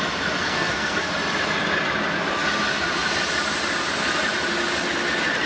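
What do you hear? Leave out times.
Norfolk Southern freight train led by two GE Dash 8-40CW diesel locomotives approaching and passing, its horn sounding as it nears.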